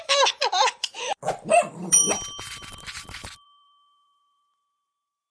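A sun conure's fast run of high, laughing calls, about five a second, then a single bright chime about one and a half seconds in that rings out.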